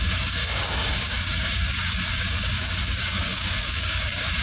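Diced onion, carrot and celery sizzling steadily in oil in a frying pan.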